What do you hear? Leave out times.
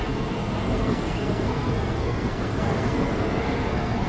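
Exway FLEX electric skateboard's motor whining while riding, its pitch slowly rising and falling as the board speeds up and slows down, over a heavy low rumble of wind and wheels on the road.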